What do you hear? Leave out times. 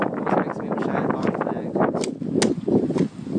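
Airsoft SCAR-H rifle firing sharp single shots at irregular intervals.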